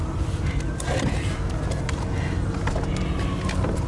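Tornado rubble being moved by hand: a few sharp knocks and clatters of wood and debris, the loudest about a second in, over a steady low rumble.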